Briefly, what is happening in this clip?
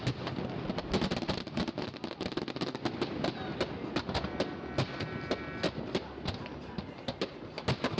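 Fireworks display: many aerial shells bursting in quick succession, a dense run of bangs with no pause between them.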